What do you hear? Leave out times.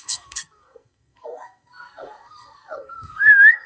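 German Shorthaired Pointer puppy whining in a series of short, high, wavering whimpers, mostly falling in pitch.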